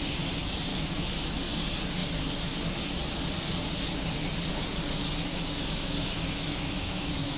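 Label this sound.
spray gun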